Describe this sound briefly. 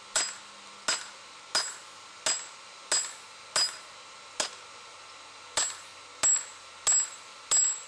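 Ball-peen hammer forging hot steel on a round steel block anvil.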